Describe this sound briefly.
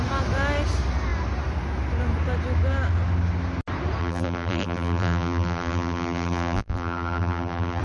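Steady low rumble of road traffic, with faint voices in the background.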